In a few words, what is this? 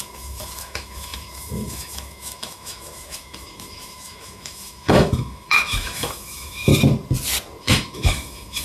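food preparation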